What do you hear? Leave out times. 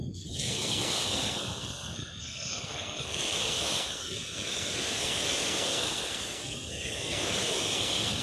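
Choppy lake waves washing and breaking against the shore.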